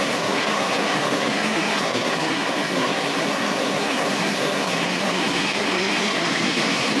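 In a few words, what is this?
stream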